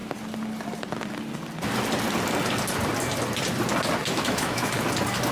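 Rain falling on a wet walkway, an even hiss with many small drops ticking; it turns suddenly louder about one and a half seconds in.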